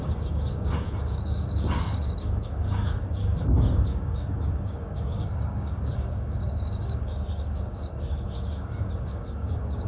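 Insects trilling high and steady, then in fast even pulses, over a low outdoor rumble. A single thump comes about three and a half seconds in.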